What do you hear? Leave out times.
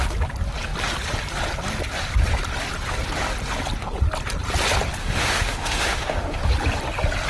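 Water sloshing and splashing irregularly as a woven bamboo basket of shrimp and small fish is dunked and swirled in shallow muddy river water to wash the catch.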